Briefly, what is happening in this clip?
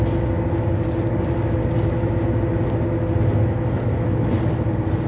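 Inside a Renault Citybus 12M city bus under way: the steady drone of its diesel engine and drivetrain.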